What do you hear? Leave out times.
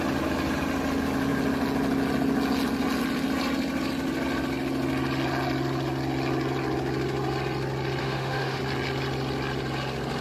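Small two-bladed light helicopter flying low nearby, its engine and rotor giving a steady drone.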